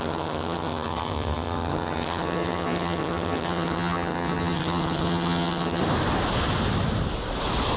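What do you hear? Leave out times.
Small ocean waves breaking and washing up the sand, steady and fairly loud, with wind buffeting the microphone.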